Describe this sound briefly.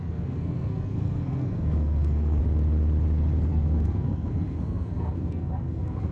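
Cummins ISL9 diesel engine of a 2010 NABI 40-ft suburban transit bus, heard from the rear of the cabin, running and pulling with a deep, steady drone.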